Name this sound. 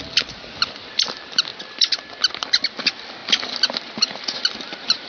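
squeak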